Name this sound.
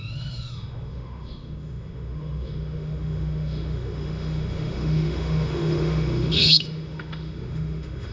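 monkey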